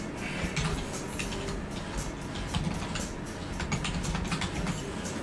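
Typing on a computer keyboard: irregular key clicks, with a few louder clicks near the end.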